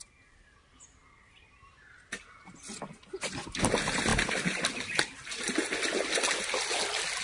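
Water splashing and trickling close by, loud and crackly, starting about three seconds in after a few faint ticks.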